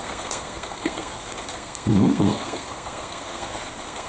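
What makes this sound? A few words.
human hum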